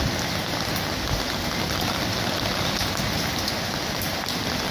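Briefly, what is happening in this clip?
Steady rain falling on surfaces: an even hiss dotted with individual drop ticks.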